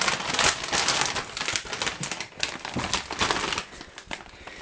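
Plastic crinkling and rustling as a plastic bag of frozen mini chicken fillets is pulled out of a plastic-lined shopping bag, loudest for the first few seconds and dying down near the end.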